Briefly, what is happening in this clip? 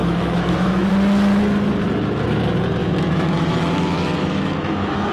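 Engines of several historic race cars running and revving as they pull away down a pit lane one after another, their notes rising and falling as they accelerate and shift.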